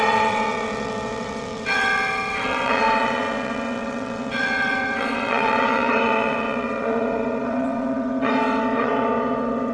Carillon in Berlin, near Tiergarten. One of the biggest of its kind in the world. And quite impressive when repertoire like this is being played.
(zvirecihudba.cz)
Berlin, Germany, 31 August 2013